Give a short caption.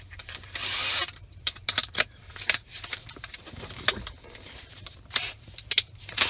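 Scattered clicks, taps and light rattles of a cordless drill and bits being handled while a bigger drill bit is fitted.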